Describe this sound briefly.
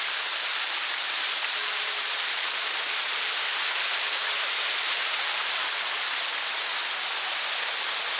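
Artificial rock waterfall splashing into a pond.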